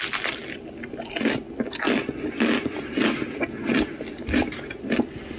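Toasted English muffin bread, crisped in an air fryer, crunching loudly as it is bitten into at the start. Steady crunchy chewing follows, about one crunch every two-thirds of a second.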